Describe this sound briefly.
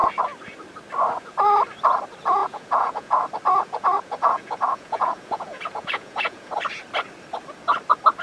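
Chukar partridges calling.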